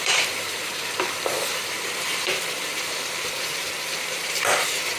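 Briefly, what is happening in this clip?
Ground meat, carrots and onions sizzling in a frying pan as they are stirred and tossed with a wooden spatula, with irregular sharp knocks of the spatula against the pan over a steady frying hiss.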